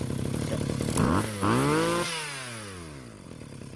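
Small brush cutter engine running at a steady idle, then revved up hard twice about a second in. The throttle is then released and the revs fall away slowly.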